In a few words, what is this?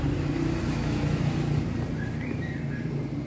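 vehicle engine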